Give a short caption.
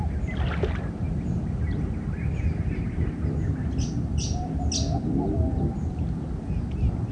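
Shallow water lapping and sloshing against a half-submerged action camera: a steady low rumble with scattered faint crackles and ticks, and a few faint bird chirps.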